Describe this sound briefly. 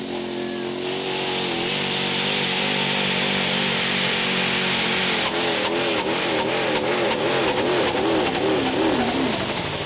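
Super stock diesel pulling truck under full throttle pulling a sled.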